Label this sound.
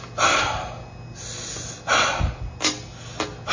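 breathing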